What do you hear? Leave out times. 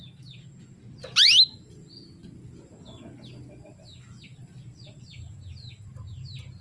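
Female canary calling: two short twittering calls.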